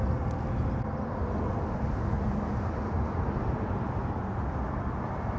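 Steady roar of highway traffic passing nearby.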